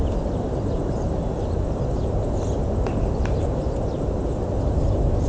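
Steady low outdoor background rumble at a tennis court, with two faint ticks a fraction of a second apart about two and a half seconds in.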